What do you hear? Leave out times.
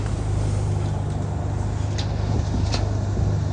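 Small auxiliary engine of a sailboat running steadily under way: a constant low hum.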